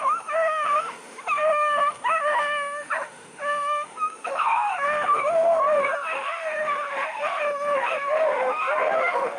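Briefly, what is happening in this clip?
A pack of rabbit hounds baying on a rabbit's trail.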